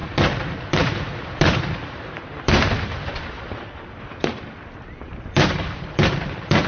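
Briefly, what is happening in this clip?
Daytime fireworks.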